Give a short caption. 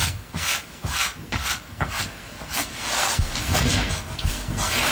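Utility knife slicing shoji paper along a straightedge, with the paper rustling and rubbing and small scrapes and ticks of handling.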